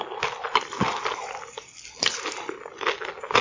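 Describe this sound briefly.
Close-up crunching and chewing of deep-fried, breaded king crab legs: a steady run of crisp, crackly bites and chews.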